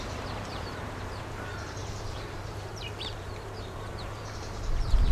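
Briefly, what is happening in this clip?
Sparrows chirping: many short, high chirps.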